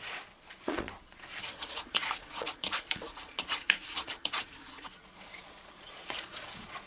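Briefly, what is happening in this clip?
Hands kneading dough in a plastic mixing bowl.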